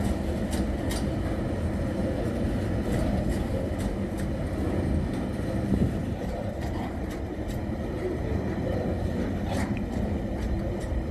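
Container flat wagons of a freight train rolling past at low speed: a steady rumble of steel wheels on the rails, with scattered sharp clicks and knocks.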